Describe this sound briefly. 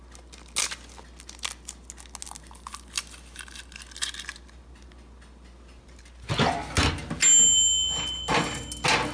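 Kitchen utensils and dishes being handled: scattered clicks and clinks.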